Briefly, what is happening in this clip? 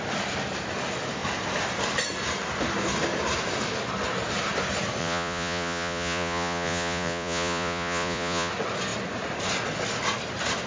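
Freight train of covered hopper cars and tank cars rolling past at a steady speed: the steel wheels clack over the rail joints above a continuous rumble.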